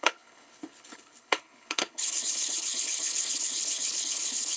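A few sharp clacks of hard things on a glass plate, then from about two seconds in a steady, fast back-and-forth rubbing as a cloth wipes iron filings and grit off sandpaper laid on the glass.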